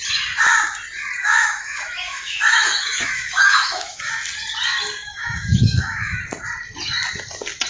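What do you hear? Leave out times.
Birds calling over and over, short calls close together and overlapping.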